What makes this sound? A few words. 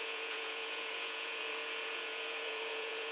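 vacuum pump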